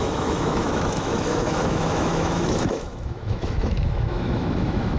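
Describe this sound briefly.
Electric scooter being ridden.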